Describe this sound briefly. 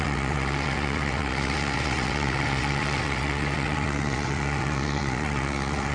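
Zetor 7340 Turbo tractor's turbocharged four-cylinder diesel running steadily while plowing, with an even, unchanging engine note.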